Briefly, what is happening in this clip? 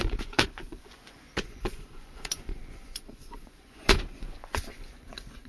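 Irregular knocks, clicks and rattles of things being handled.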